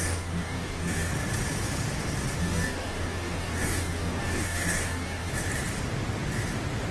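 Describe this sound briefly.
An 8/8 Wade & Butcher straight razor with a heavy, more-than-quarter-hollow grind, scraping through lathered stubble. It makes a faint, crisp rasp on each short pass, in a run of strokes with pauses between. The heavy grind still gives audible feedback: it is not silent.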